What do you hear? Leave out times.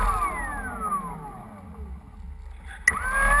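Electric motor and propeller of a radio-controlled Cessna 185 floatplane model taxiing on water. The whine falls in pitch as the throttle comes back and fades.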